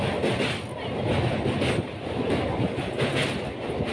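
EMU local train running over a steel girder river bridge, heard from inside the coach: a steady running noise of wheels on rails with faint, irregular clicks.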